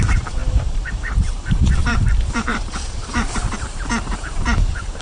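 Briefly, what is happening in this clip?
Domestic chickens clucking and calling in short, scattered calls over a low rumbling noise.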